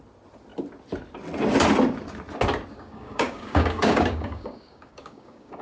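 Handling noise from assembling a lawnmower: irregular knocks and rustling as the plastic cable clip, power cable and handle frame are worked by hand. The loudest comes about one and a half seconds in and again about three and a half seconds in.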